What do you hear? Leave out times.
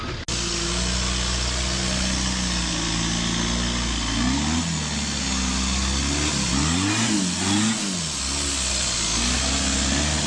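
Off-road 4x4 engine under load.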